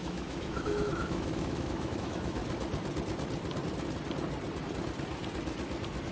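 Steady rumbling, rattling noise like a train or streetcar running, with fine crackle throughout.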